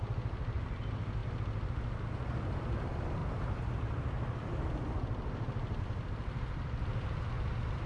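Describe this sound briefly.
Motor scooter riding through street traffic: a steady low rumble, with swells of other vehicles passing now and then.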